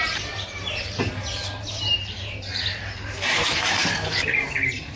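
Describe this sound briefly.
Birds chirping in the background.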